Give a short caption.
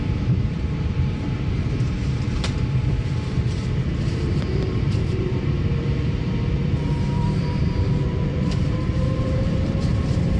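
Airbus A350-900's Rolls-Royce Trent XWB-84 turbofan engines heard from inside the cabin.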